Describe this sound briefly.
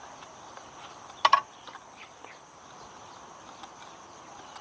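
Metal teaspoon stirring tea in an enamel mug.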